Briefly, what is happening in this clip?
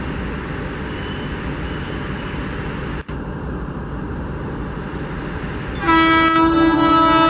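Steady rumble of an approaching electric-hauled express train.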